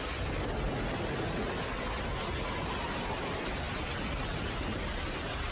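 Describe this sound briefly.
Heavy rain falling steadily: a dense, even hiss with a deep low rumble underneath and no distinct drops or events.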